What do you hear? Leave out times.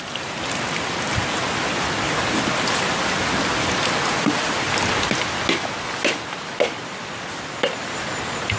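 Sharp, separate knocks of a dry coconut shell being struck to crack it open, about fifteen hits in small clusters over a steady rushing hiss.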